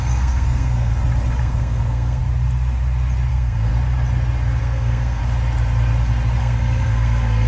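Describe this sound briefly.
Heavy earthmoving machine's diesel engine running steadily, a deep continuous drone that changes little.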